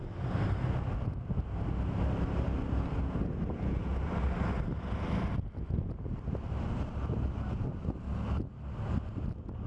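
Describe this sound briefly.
Vehicle engine running steadily.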